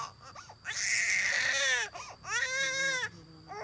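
Newborn baby crying in bouts. A raspy wail comes about a second in, then a clearer pitched wail about two and a half seconds in, followed by shorter, quieter cries near the end.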